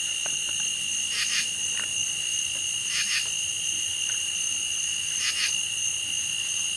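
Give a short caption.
Summer evening insect chorus: steady high-pitched trilling and buzzing.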